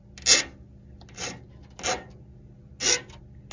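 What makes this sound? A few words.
hand file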